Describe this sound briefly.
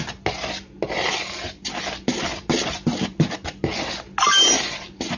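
A utensil stirring and scraping a dry flour mixture around a mixing bowl by hand, in quick, irregular scratchy strokes.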